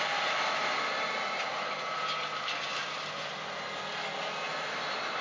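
Case IH tractor running steadily as it pulls a tillage implement across a field, the engine and the rattle of the implement growing fainter as it moves away.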